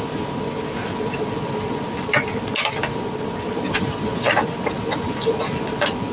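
A few short, soft taps and clicks of paper embellishments being handled and pressed onto a scrapbook page on a tabletop, the loudest a little past two seconds in, over faint room tone.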